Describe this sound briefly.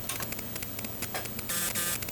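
Rapid, uneven clicking from test-bench controls being worked as the input signal is set to 6 volts, over a low steady electrical hum from the equipment.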